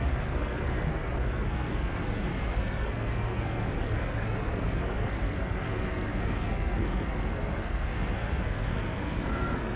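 Steady rushing whoosh of falling water from a resort pond's waterfall and fountain, loud enough to bury voices.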